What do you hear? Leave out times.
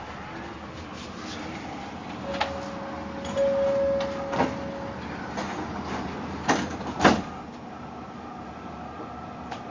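Inside a Bombardier Variotram low-floor tram.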